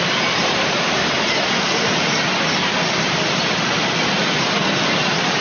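Busy city street ambience: a steady, even rush of traffic and street noise with no single sound standing out.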